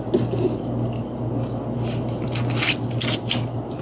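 Light crackling and small clicks of food being handled with the fingers, with a few sharper clicks about three seconds in, over a low steady hum.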